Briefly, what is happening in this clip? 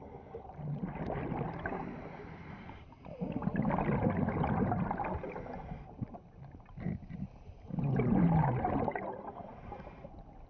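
Scuba diver breathing underwater through a regulator.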